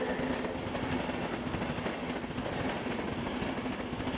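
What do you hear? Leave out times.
Electric locomotive and passenger coaches rolling past on the rails: a steady rumble with wheels clattering over the track and a steady low hum.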